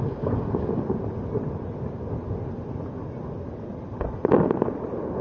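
Fireworks shells bursting far off, heard as a steady low rumble of overlapping booms. A sharper bang about four and a half seconds in is the loudest.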